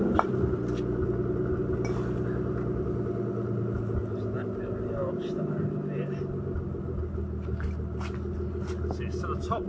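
Nissan Laurel C33's RB20DET turbocharged straight-six idling steadily, with a few light clicks scattered through it.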